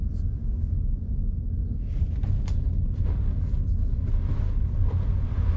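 Steady low rumble of the ferry's machinery carried through the hull into the cabin. About halfway through, a fabric bag starts rustling as it is handled on the carpet, with a light click or two.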